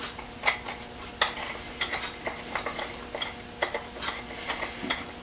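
Irregular light clicks and taps, with faint rubbing between them, as a wooden two-man saw handle and its fittings are handled and fitted together by hand.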